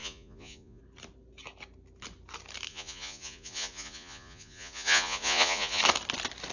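Crinkling and rustling of a trading-card pack and its cards being handled, with a few light clicks at first. The rustling builds after a couple of seconds, is loudest a little past the middle, then fades.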